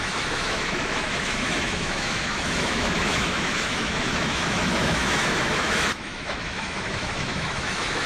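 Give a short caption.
A multi-storey building collapsing: a continuous loud noise of falling masonry and rubble.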